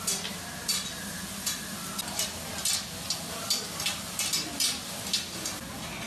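Stir-fry sizzling on a large round flat-top griddle, with about a dozen sharp, irregular clacks and scrapes of long metal grill sticks stirring and turning the food on the hot steel.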